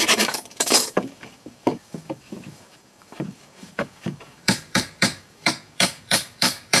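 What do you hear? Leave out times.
Wood being cut with a hand saw: first a long, fast, steady run of strokes.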